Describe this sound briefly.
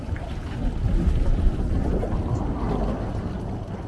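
Water from a stone fountain's spouts splashing into its basin, with wind rumbling on the microphone.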